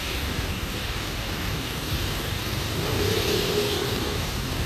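Street traffic: cars and a motorcycle passing on the road make a steady low rumble, with a passing engine's hum standing out for about a second, roughly three seconds in.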